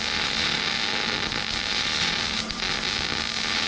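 MIG welding arc crackling steadily as a bead is run joining a mild-steel axle tube to a preheated cast-steel axle housing.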